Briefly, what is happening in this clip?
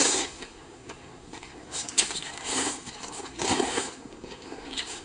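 A person eating pho close to the microphone: wet chewing and several short slurps of rice noodles and broth.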